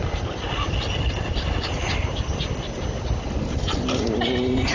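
A West Highland white terrier gives a short whine near the end, over a steady low rumble.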